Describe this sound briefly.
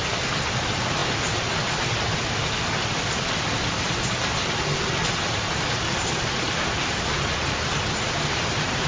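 Heavy summer rain falling, a steady dense hiss with scattered sharper drop hits.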